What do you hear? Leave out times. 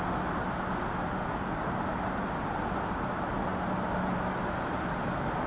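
Steady outdoor rumble of distant motor traffic, with a faint low engine hum that comes and goes.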